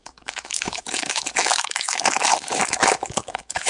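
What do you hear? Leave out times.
Foil wrapper of a Pokémon trading card booster pack crinkling and tearing as it is ripped open by hand.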